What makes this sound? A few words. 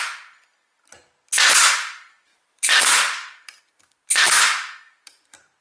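air stapler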